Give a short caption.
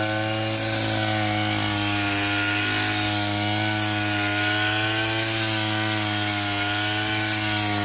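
Brush cutter with a 12-inch circular saw-type blade running at high speed, its engine note wavering as the blade cuts grass.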